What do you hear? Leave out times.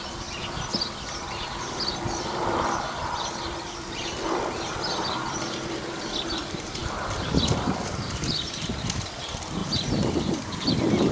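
Hoofbeats of a horse trotting on a sand arena, a steady even rhythm of soft strikes.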